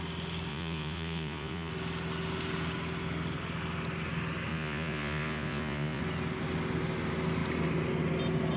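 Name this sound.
engine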